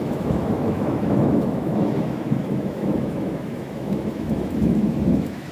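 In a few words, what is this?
thunderstorm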